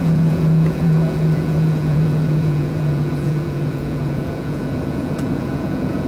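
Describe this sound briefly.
Cabin noise of a Boeing 737-700 taxiing, its CFM56-7 engines at low power, with a steady rumble underneath.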